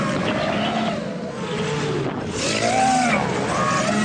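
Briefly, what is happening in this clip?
FPV quadcopter's T-Motor F60 Pro motors and propellers whining, the pitch swooping up and down with each throttle change, picked up by the GoPro on the drone along with the engines of motocross bikes on the track.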